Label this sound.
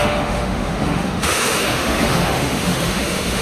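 factory machinery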